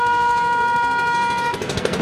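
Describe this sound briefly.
Boat engine clattering rapidly and steadily.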